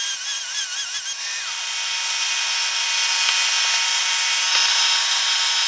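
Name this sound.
rotary tool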